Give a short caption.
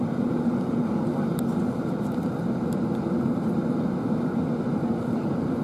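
Steady cabin noise inside an Airbus A380-841 in flight: the rushing of airflow and the drone of its Rolls-Royce Trent 970 engines, heard through the cabin wall over the wing.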